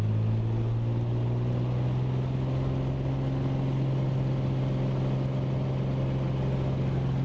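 Piston engine of a small high-wing propeller plane running steadily, heard from inside the cabin while the plane rolls along the runway.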